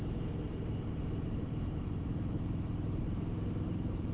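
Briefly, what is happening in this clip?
Harley-Davidson Fat Boy Lo's V-twin engine running steadily, its pitch holding even with no revving.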